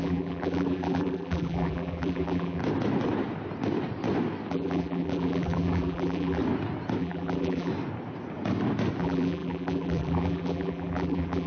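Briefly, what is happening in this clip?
Aerial fireworks display: a rapid, unbroken string of bangs and crackles from shells bursting overhead, with many reports overlapping into a continuous rumble.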